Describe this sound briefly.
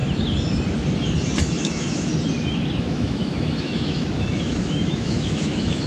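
Riverside ambience: songbirds chirping and trilling on and off over a steady low rushing noise.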